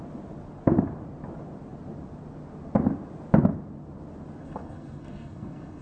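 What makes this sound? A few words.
fireworks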